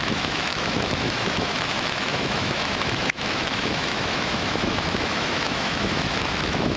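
Mountain river in full flood: a steady, loud rush of muddy floodwater, broken once by a split-second dropout about three seconds in.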